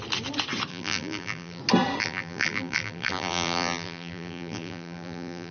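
A wooden safety match taken from a matchbox with a few light clicks, then struck on the side of the box: several sharp scrapes about one and a half to two and a half seconds in, followed by a short hiss as the match head flares alight.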